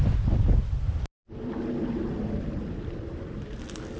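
Wind buffeting the microphone in a loud low rumble, which cuts off sharply about a second in; after that comes a steadier, quieter wind noise with a faint low hum.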